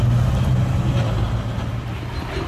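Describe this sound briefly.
A dump truck's diesel engine running, its rumble swelling and easing.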